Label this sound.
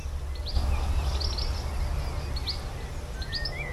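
bird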